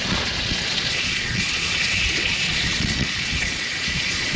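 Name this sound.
grill sizzling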